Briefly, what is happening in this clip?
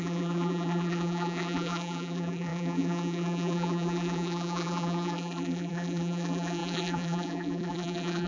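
Lamborghini Gallardo Super Trofeo race car's V10 idling through its open race exhaust, with a few light blips of the throttle that briefly raise the engine note.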